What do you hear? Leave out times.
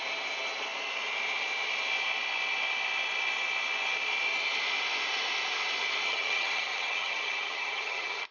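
Colloid mill grinding peanuts into peanut butter: its electric motor and grinding rotor run with a steady high whine over a grinding hiss, swelling a little in loudness at times.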